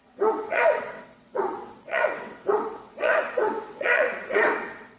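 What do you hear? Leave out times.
Dogs barking at a mountain lion.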